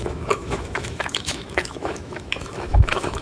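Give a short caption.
Close-up eating sounds: chewing of raw beef yukhoe, wet mouth sounds and small crunches.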